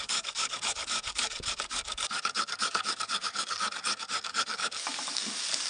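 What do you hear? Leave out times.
A carrot being grated on a metal box grater.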